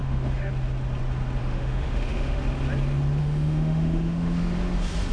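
Mitsubishi Lancer Evolution VIII's turbocharged four-cylinder engine heard from inside the cabin, pulling in gear on light throttle, its note rising slowly and steadily, with road rumble underneath.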